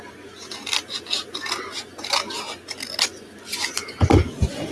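Scissors cutting paper in a run of short snips, followed about four seconds in by a loud thud, the loudest sound, and a smaller knock just after.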